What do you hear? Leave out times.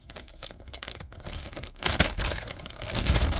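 Clear plastic bags holding Gunpla model-kit runners crinkling and rustling as they are handled, in irregular bursts with a few short pauses.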